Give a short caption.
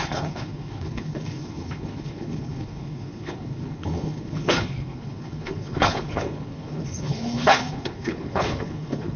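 Forklift running with a steady low hum.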